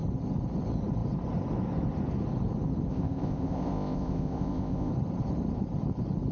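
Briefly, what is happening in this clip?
Open-top Jeep driving at speed, wind buffeting the microphone over a steady low rumble of road and engine noise, with a faint wavering high whine on top.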